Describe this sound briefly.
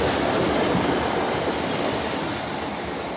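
Class 150 diesel multiple unit running past on the track below, its engine and wheel noise dying away steadily.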